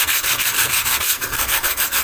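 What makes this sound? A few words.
bench grinder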